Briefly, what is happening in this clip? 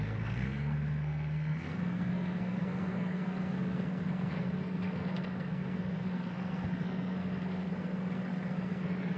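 Tractor engine running under load while pulling a rear-mounted grader blade through dry pond-bed dirt.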